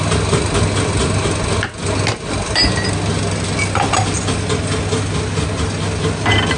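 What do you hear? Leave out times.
Workshop machinery running with a steady hum, with scattered metallic clanks and knocks as wooden brush blocks are handled in a metal jig.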